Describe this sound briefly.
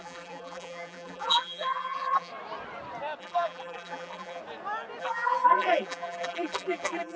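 Open-air chatter and calls from spectators and players.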